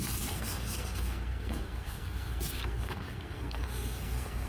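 Light handling noise as merchandise is packed and lifted in and out of a cardboard box: faint rustling of packaging with a few small knocks and clicks, over a steady low background rumble.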